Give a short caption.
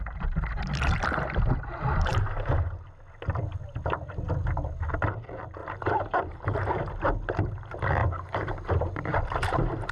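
Water splashing and rushing around a cable-towed wakeboard, heard from a camera at water level, with wind buffeting and many sharp knocks on the microphone. The noise rises and falls irregularly.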